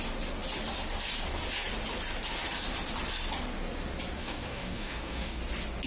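Wide paintbrush stroking primer onto fabric stretched on a frame: a run of quick, scratchy brushing strokes, two or three a second, then a pause and one more stroke near the end.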